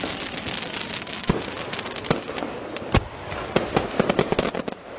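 Aerial fireworks going off: several single bangs about a second apart, then a rapid string of crackling pops near the end.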